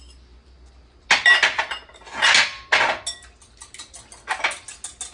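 A metal wire whisk scraping and clinking against a glass mixing bowl, with glass bowls knocking, in several short bursts of clinks with a brief ring. The whisk is mixing eggs into melted coconut oil and nut milk for a batter.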